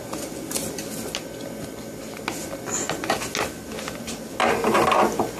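Small plastic toys being handled and moved by hand: a few light, scattered taps and clicks, then a louder cluster of knocks and rustling a little before the end.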